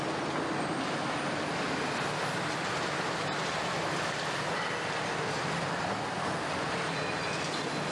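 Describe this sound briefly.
Kobelco 280, 300 and 350 crawler excavators working a demolition rubble pile.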